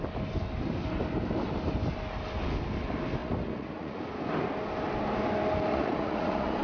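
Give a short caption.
Wind rushing over the microphone and snowboard edges scraping across groomed snow during a downhill run.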